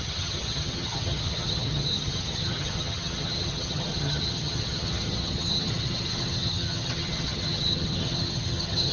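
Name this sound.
insects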